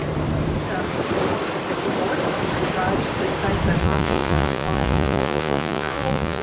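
Tour boat under way: its motor running, with water rushing past the hull and wind buffeting the microphone. The noise drops off suddenly near the end.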